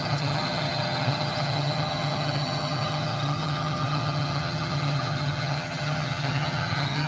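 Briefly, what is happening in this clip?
Combine harvester with a straw-collecting (toori) system running steadily as it works the field.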